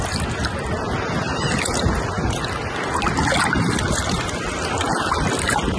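Steady rustling, hissing noise with scattered small clicks and a few faint high chirps, in the manner of an outdoor ambience track.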